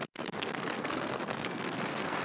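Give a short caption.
Wellcraft Excalibur powerboat running at speed: wind buffeting the microphone over the rush of water and engine noise.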